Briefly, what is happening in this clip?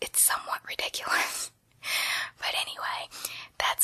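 Close-up whispered speech that goes on in short phrases with brief pauses, over a faint steady low hum.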